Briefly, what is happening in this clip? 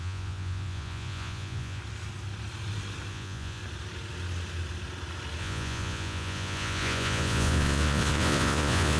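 2022 Ford Maverick FX4 pickup's engine running low and steady.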